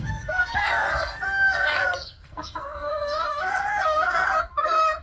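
Chickens calling inside the coop: two long, drawn-out calls, the first lasting about two seconds and the second starting about halfway through and running to near the end.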